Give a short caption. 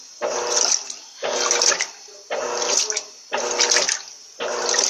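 Electrolux LT12B top-loading washing machine starting to agitate a water-filled load.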